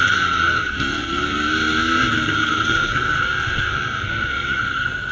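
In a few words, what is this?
dirt bike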